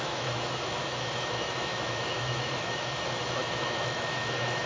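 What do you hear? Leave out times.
Steady machinery noise in the engineering spaces of a Knox-class frigate's steam plant: a constant rushing roar with a low hum and a steady high whine.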